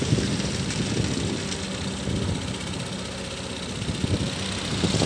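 Kobelco hydraulic excavator's diesel engine running steadily while the machine works its boom and bucket, digging mud out of water.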